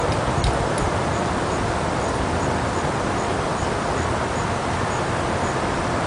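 Steady outdoor background hiss with a faint, high tick repeating about three times a second, and two light clicks about a second in.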